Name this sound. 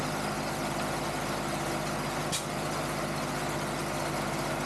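circular saw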